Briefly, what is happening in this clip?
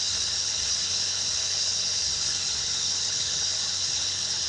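Carbureted car engine running with the air cleaner removed: a loud, steady hiss of air drawn through the open carburetor over a steady lower hum, during an engine flush (gurah) to clean carbon from the engine.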